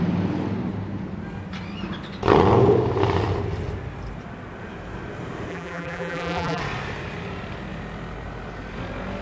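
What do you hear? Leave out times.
Ford GT's supercharged 5.4-litre V8 running at idle.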